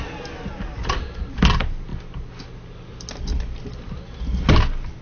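Light clicks and knocks as a laptop motherboard is handled and turned on a workbench, with one sharper knock about four and a half seconds in.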